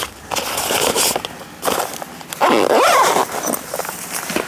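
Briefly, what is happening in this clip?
Rustling and scraping of a Mares Cruise Roller dive bag's fabric being folded down and handled, in irregular bursts.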